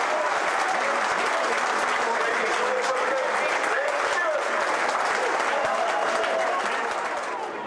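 Football crowd cheering and applauding, with voices shouting among the noise; it dies down near the end.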